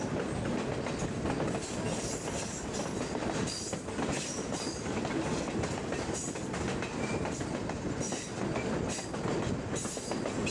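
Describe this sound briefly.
Passenger train running on the rails with steady wheel noise and clickety-clack over the rail joints.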